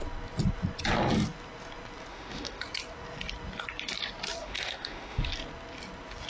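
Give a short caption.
A small plastic packet of foam slime beads being handled and opened, giving light crinkles and scattered small clicks.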